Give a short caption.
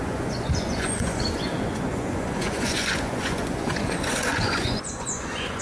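Outdoor ambience with small birds chirping, in short high calls.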